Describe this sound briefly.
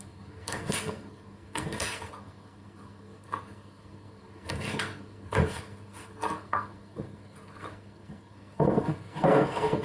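Kitchen knife chopping cooked chicken into small cubes on a cutting board: irregular taps and clicks of the blade striking the board.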